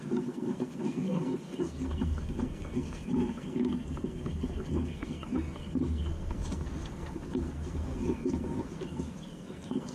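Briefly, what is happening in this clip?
Soft irregular clicks and rubbing of gloved hands working a banjo bolt and copper washers into a brake caliper, with a few sharper metal knocks. Small birds chirp repeatedly in the background.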